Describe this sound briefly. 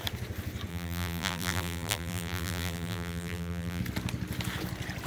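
A steady low engine drone with a fast, even pulse, like a motor running in the distance, with a few faint clicks over it.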